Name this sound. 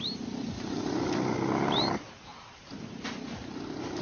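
leopard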